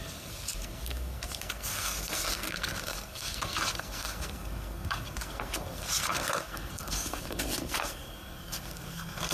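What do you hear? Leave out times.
Paper pages of a booklet being handled and turned, rustling and crinkling in short bursts.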